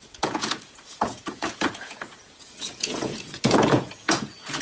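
Split hickory chunks dropped by hand into a plastic bucket, landing as a series of irregular wooden knocks and clunks, the loudest about three and a half seconds in.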